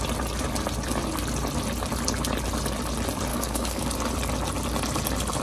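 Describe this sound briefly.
Pork stew simmering in a pan, its dark sauce bubbling steadily with many small pops.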